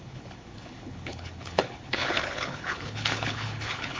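Cash envelopes being handled and swapped: a sharp click, then a couple of seconds of paper and plastic rustling with small ticks.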